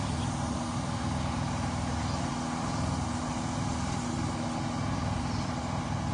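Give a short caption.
An engine running steadily at a constant speed, a low even hum with steady tones and no change in pace.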